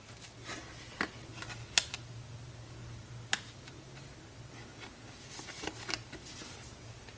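Hands handling a smartphone and its packaging: soft rustles and a few sharp clicks and taps, the loudest about one and a half seconds in, over a steady low hum.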